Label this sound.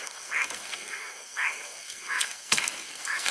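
squirrel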